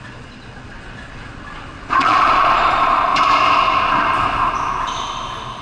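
Racquetball shots: a sharp crack of the ball about two seconds in, another about a second later and a couple of fainter hits, each ringing on in the echo of the enclosed court.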